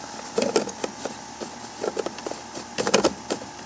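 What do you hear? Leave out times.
Scattered soft clicks and rubbing as hands work plastic fuel hoses onto the carburetor fittings of a Poulan Pro 25cc pole saw, over a faint steady hum.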